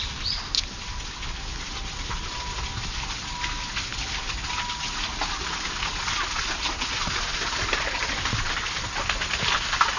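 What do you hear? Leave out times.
Water rushing steadily over rocks.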